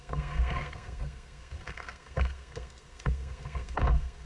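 Rustling and scuffing of a leafy ghillie suit and gear against a body-mounted camera as the player moves, with a few heavier knocks, the loudest about four seconds in.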